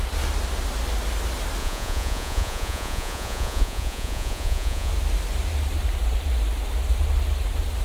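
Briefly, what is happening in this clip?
Waterfalls rushing: a steady roar of falling water with a deep rumble underneath.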